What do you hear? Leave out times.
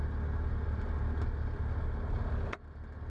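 Light aircraft's piston engine running steadily, heard from the cockpit.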